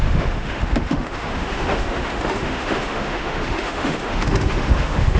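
Wind buffeting the microphone over the rush of sea and a sailboat moving through the water, with scattered knocks throughout.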